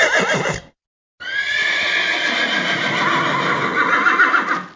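A horse whinnying twice: a short, wavering whinny at the start, then after a brief pause a long whinny of about three and a half seconds that quavers near its end.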